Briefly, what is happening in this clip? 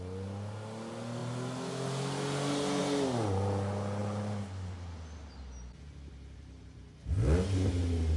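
Jeep JK Wrangler engine heard through a dual-exit, straight-through sports rear muffler. First it accelerates.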